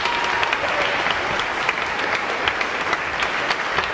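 Audience applauding steadily: many hands clapping at once in a dense, even patter.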